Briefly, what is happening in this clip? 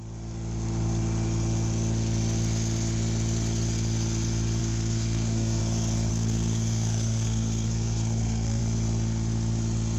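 Homemade wooden boat's engine running steadily under way.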